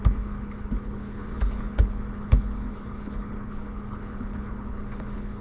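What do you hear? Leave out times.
Typing on a computer keyboard: short key clicks at an uneven pace as a password is keyed in.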